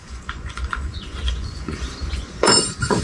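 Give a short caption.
Hands handling small bike parts and tools at a mountain bike's fork crown and headset: light scattered clicks.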